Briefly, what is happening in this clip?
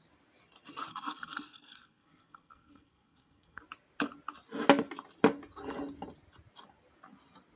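Bearing puller being fitted to a ceiling fan's end-cover bearing and its T-handles turned. Irregular metal clinks, scrapes and rubbing.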